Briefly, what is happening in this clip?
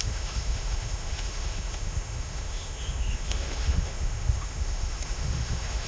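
Steady low rumble of wind and moving water around a small boat.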